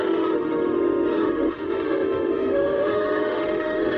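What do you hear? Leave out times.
Steam whistle of Chesapeake and Ohio J3a 4-8-4 No. 614 blowing a chord of several notes in four long blasts, each broken off briefly, over the steady running noise of the train. It is the locomotive's warning for a road crossing.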